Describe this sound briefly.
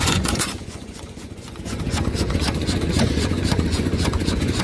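Antique gas engines running, with a dense string of sharp beats that rises and falls in loudness.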